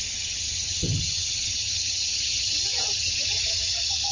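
Steady high-pitched drone of an insect chorus, with a single dull thump about a second in.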